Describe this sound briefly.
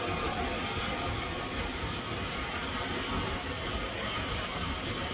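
Starvel Fireworks Sunrise Peacock ground fountain firework burning, its fan of spark jets giving a steady hiss with a fast, dense crackle.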